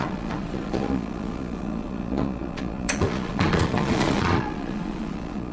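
Cake pan set down on a gas oven's wire rack and the rack pushed in: a few light clicks, then a cluster of metal scrapes and clanks about two and a half to four seconds in, the last the loudest, over a steady low hum.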